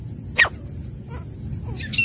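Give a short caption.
Grey francolins giving scattered short chirps over a steady, pulsing high insect drone.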